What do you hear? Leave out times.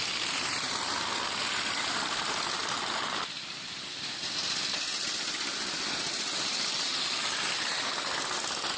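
Veteran motorcycle engines running with a fast, rattling beat as old bikes ride past.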